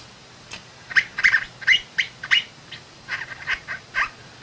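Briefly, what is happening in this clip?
Felt-tip marker squeaking on glossy cardstock as it is worked over the paper in short strokes.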